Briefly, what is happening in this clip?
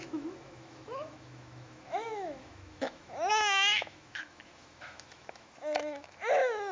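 Baby laughing in repeated bursts of high-pitched, pulsing giggles, with babbling and short pauses in between.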